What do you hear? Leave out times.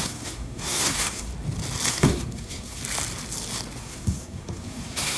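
Plastic cling film crinkling and rustling as it is pulled open and peeled off a block of cookie dough.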